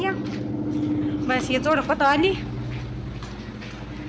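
A woman speaking in short bursts over a steady low mechanical drone, like a motor running, that grows a little louder in the middle and then fades.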